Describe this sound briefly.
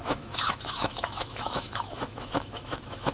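Close-up biting and chewing of fluffy blue frost-ice: many crisp crunches in quick succession.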